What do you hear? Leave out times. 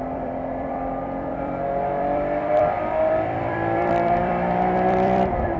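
BMW E46 M3's S54 straight-six heard from inside the cabin, accelerating with its pitch climbing steadily through a gear.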